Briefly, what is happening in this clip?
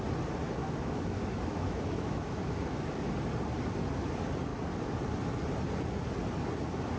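River water rushing fast over and around rocks, a loud, steady roar. The river is running high with water let out from an opened dam.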